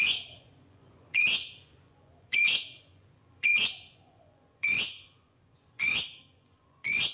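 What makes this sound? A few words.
lovebird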